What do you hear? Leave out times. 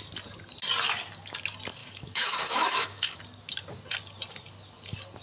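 A ladle stirring a watery chicken curry in a metal kadai, freshly thinned with water.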